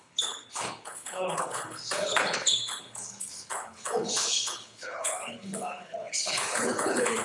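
Table tennis rally: a ball repeatedly clicking off the bats and bouncing on the table in short sharp knocks, with people's voices talking in the hall over it.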